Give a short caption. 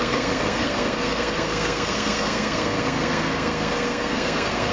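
Medical helicopter running on the ground: a loud, steady rush of turbine and rotor noise with a thin high whine that rises slightly in pitch.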